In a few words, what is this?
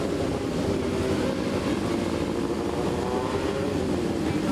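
motorcycle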